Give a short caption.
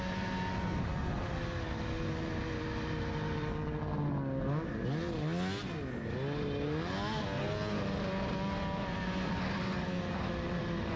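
Snowmobile engine running at riding speed, its pitch mostly steady.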